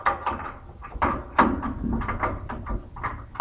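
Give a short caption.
Irregular metallic clanks and knocks, a dozen or more in quick uneven succession, from parts and tools being handled on a portable bandsaw sawmill during a blade change.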